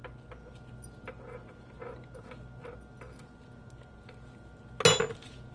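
Soft ticks and crinkles of a knife cutting potato gnocchi dough on a plastic zip-top bag, then a sharp metallic clink about four and a half seconds in as the knife is set down on the wooden table.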